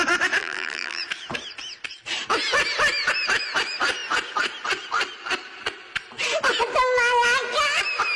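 Loud, high-pitched laughter in rapid repeated bursts, with a wavering, drawn-out high voice about six and a half seconds in.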